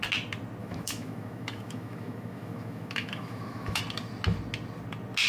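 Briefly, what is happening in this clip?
AAA batteries being pressed one by one into a plastic battery holder, with scattered clicks and taps of the cells snapping against the metal contacts and plastic, and handling noise.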